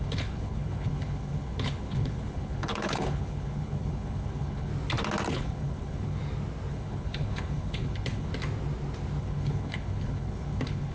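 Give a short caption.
Computer keyboard keys clicking now and then.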